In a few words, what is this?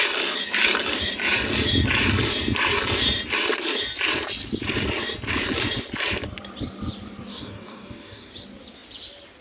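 milking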